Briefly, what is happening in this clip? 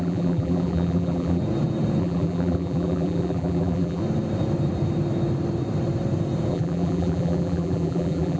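Steady drone of an airliner's jet engines and rushing airflow heard inside the cabin in flight, with a constant low hum running under the noise.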